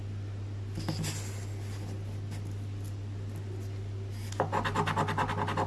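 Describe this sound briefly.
A coin scraping the scratch-off coating off a paper scratchcard, in about ten short bursts of quick back-and-forth scratching with brief pauses between them.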